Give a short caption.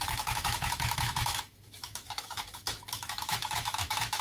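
Hand whisk beating a thin mix of water, olive oil and seasoning in a plastic measuring jug: rapid, rhythmic clicking of the wires against the jug, in several spells with short pauses.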